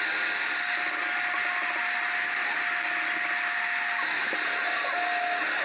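Electric hand mixer running steadily, its beaters whirring in a plastic cup of pancake mixture with a steady whine. The whine drops in pitch briefly about five and a half seconds in, then comes back up.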